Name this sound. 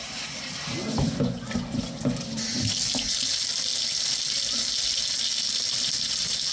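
kitchen faucet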